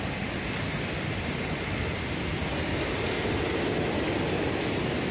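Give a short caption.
Heavy rain falling in a severe thunderstorm, with wind.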